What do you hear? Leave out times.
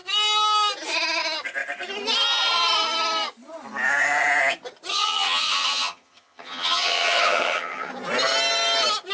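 A young sheep, a hogget, bleating over and over.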